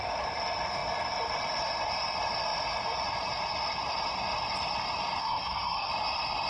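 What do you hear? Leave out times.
G-scale model steam locomotive's DCC sound decoder playing a standing steam locomotive's sounds through its small onboard speaker, a steady mix of tones.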